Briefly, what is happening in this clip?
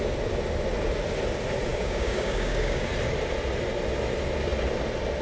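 Steady car noise: an even, unbroken hum and rush with no changes in pitch or level.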